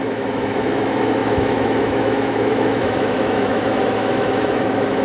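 Steady whir and hum of an electric fan and heater running off an inverter as a heavy load, about 55 amps drawn from a LiFePO4 battery pack during a capacity test. Several steady hum tones sit under the whir.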